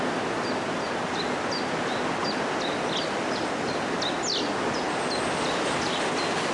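A small bird chirping, a run of short high notes about two a second, with one longer falling note a little past the middle. Underneath runs a steady rustle of wind in the trees.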